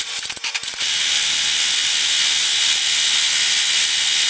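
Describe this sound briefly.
Multi-needle embroidery machine stitching at speed, a dense, fast mechanical rattle with a hissy edge.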